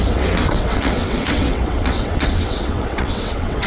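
Chalk tapping and scraping on a blackboard while writing: a quiet series of irregular, sharp taps, one with each stroke.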